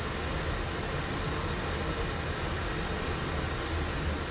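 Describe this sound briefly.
Steady flight-deck noise of a Boeing 737 MAX 8 on the ground: a constant low rumble with a hiss of airflow over it, unchanging throughout.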